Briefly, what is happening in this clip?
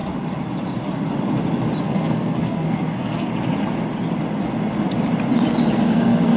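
Diesel locomotive approaching, its engine a low rumble that grows steadily louder.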